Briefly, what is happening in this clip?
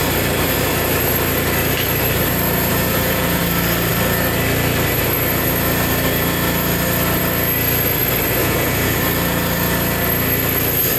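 A belt-driven shop arbor running steadily, with a steel head-bolt tube held against it to strip the tube's epoxy coating.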